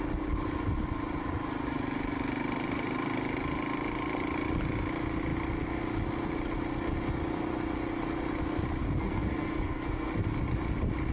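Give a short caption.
Dirt bike engine running at a steady cruising pitch while riding a dirt trail.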